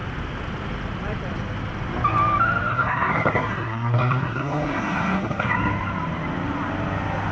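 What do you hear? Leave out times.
Steady rumble of car engines in slow, packed traffic.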